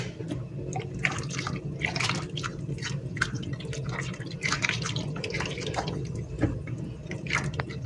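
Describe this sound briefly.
Spatula stirring starch thickening in a pot of hot water: faint, irregular wet clicks and plops against the pan, over a steady low hum.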